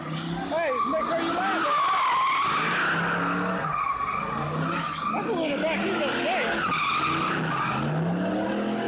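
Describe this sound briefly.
Fox-body Ford Mustang GT's V8 revving hard as the car spins donuts, the rear tyres squealing and skidding.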